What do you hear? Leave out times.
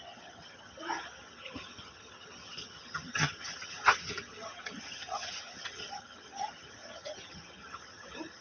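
Indistinct voices of a crowd of people talking outdoors over a steady hiss.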